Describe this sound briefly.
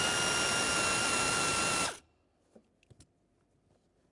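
A cordless power driver with a Phillips bit backs out two small mounting screws.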